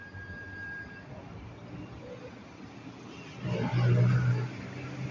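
Electric commuter train pulling away from the platform. Its low hum and rush swell about three and a half seconds in as the cars slide past close by. A brief high steady tone sounds near the start.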